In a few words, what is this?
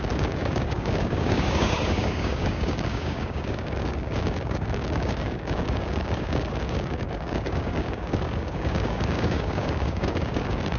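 wind noise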